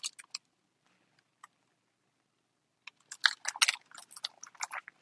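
A hardcover picture book being handled, its pages rustling and crinkling as it is turned around and a page is turned. There is a short rustle at the start, a quiet pause, then a longer, crackly rustle from about two and a half seconds in.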